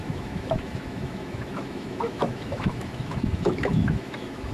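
Small waves lapping and slapping irregularly against a fishing boat's hull, with light wind on the microphone.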